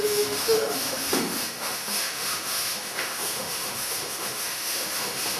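Pastel stick rubbing and scraping across paper in repeated short strokes, a dry, hissy scratching. A man's voice is heard briefly at the start.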